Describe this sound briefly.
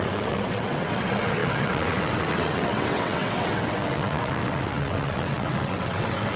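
Road traffic driving past close by.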